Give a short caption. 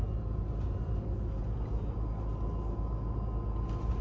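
Cabin noise of a battery-electric low-floor city bus under way: a steady low road and tyre rumble with a thin, steady whine from the electric drive.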